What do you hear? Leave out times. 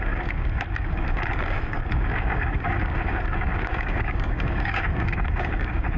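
Mountain bike rolling fast down a dirt and gravel trail, picked up by a camera on the front fork: a loud, steady rumble of tyre and wind with constant rattling and clicking from stones and the bike's parts.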